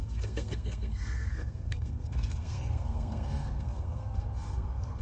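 Steady low rumble of a car's road and engine noise, heard from inside the cabin.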